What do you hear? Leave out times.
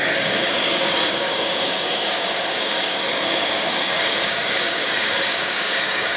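Oxy-acetylene cutting torch with the cutting oxygen on, washing a weld bead off steel plate: a steady, loud hissing roar.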